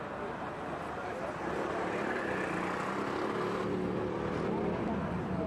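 Crowd chatter in a busy street, with a motor vehicle's engine running close by: a steady low hum that grows louder from about one and a half seconds in.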